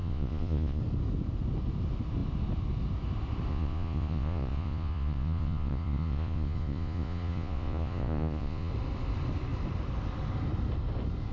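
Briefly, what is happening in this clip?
Small-displacement motorcycle running steadily while riding, its engine under a heavy wind rumble on the microphone.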